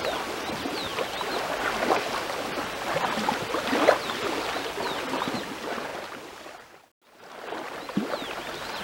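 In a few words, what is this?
lake waves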